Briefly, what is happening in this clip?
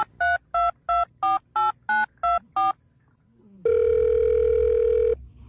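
Touch-tone telephone keypad beeps.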